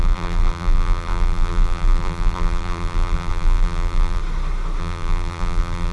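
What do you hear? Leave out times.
Steady low rumble.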